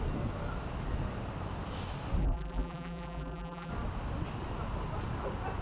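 Loud, steady city traffic noise with wind buffeting the microphone, heaviest in the low rumble, and a brief hiss about two seconds in.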